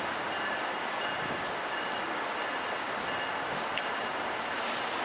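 F40PH-2 diesel locomotive running as it pulls a passenger train out, heard from afar as an even hiss with a faint steady whine. A single sharp click comes about three and a half seconds in.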